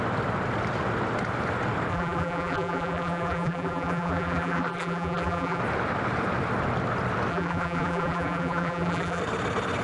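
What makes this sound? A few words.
boat motor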